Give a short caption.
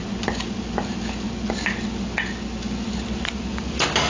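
Wooden spoon tapping against a plate and a nonstick frying pan as spices and coriander are knocked into the pan, with sharp taps scattered through.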